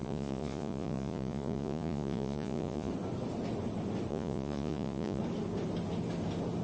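Tram running along its track, heard from inside the car: a steady rumble of wheels on rails, with a low steady hum joining about four seconds in.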